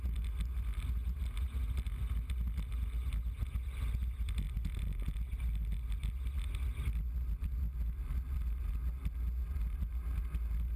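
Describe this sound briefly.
Wind buffeting the microphone of a bike-mounted camera on a fast road-bike descent: a loud, steady, low rumble.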